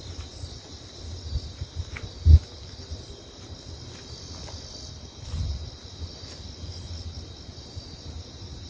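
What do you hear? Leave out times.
Crickets chirring steadily at a high pitch on a summer night.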